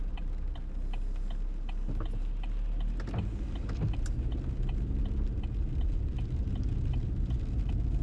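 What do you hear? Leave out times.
Car cabin noise while driving on rain-soaked pavement: a steady low engine and tyre rumble.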